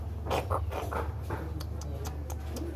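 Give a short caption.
A kitten eating off a tiled floor.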